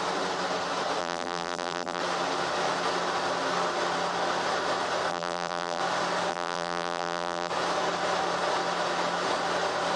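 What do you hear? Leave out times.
Twin turboprop engines and propellers of a CalFire S-2T air tanker running steadily at low power on the ground, heard inside the cockpit as an even drone with a steady low hum.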